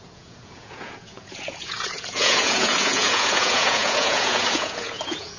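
A thick stream of water pouring into a plastic toy dump truck's bed and splashing over it. It builds up about one and a half seconds in, runs steady and loud, then eases off near the end.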